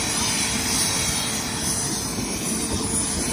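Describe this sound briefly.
Helicopter turbine and rotor noise: a steady, loud rush with a faint steady whine.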